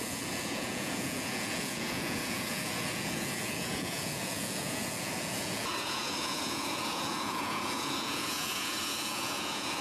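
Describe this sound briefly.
Jet aircraft engines running on an airport apron: a loud, steady noise with a thin high whine. It changes abruptly several times.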